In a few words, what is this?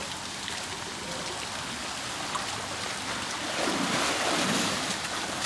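water splashing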